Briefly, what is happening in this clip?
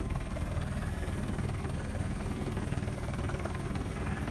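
Helicopter in flight heard from inside the cabin: a steady, loud rotor and engine noise with a thin steady whine above it.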